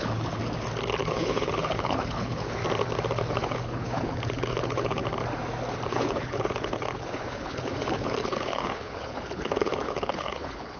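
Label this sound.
sea waves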